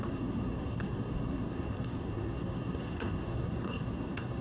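About six separate sharp clicks from a computer being worked, mouse and keys, the loudest a little after three seconds in, over a steady low hum.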